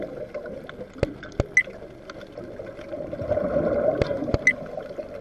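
Scuba regulator exhaust bubbles heard underwater: a watery rush that swells into a burst of exhaled bubbles about three and a half seconds in, with a few sharp clicks scattered through.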